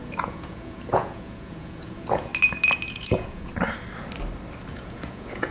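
A drinking glass clinking and knocking as it is handled, with a quick run of ringing clinks about halfway through.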